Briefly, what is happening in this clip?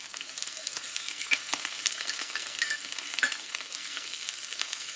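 Chicken pieces sizzling in a nonstick wok as they are stir-fried, with frequent sharp clicks and scrapes of the spatulas against the pan.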